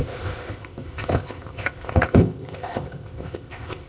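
Handling noise from a cardboard carton and plastic drink pouches being picked up and moved close to the microphone: irregular knocks and rustles, the loudest near the start and at about a second and a half and two and a half seconds in, over a steady low hum.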